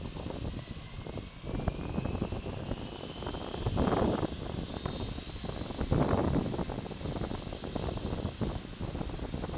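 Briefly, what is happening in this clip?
Bell UH-1H Huey's Lycoming T53 turboshaft spooling up on the ground before take-off: a high turbine whine climbing steadily in pitch, over a low, uneven rumble from the turning main rotor, growing louder.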